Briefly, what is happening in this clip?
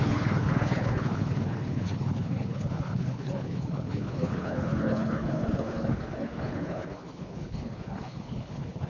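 Roadside sound: men's voices talking indistinctly over traffic.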